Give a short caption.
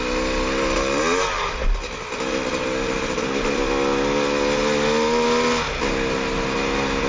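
Dirt bike engine under way on a dirt trail, with wind buffeting the helmet-mounted microphone.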